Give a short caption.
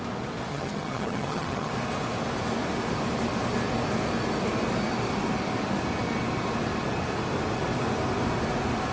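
Steady hum of the refrigeration unit serving a baggage X-ray machine.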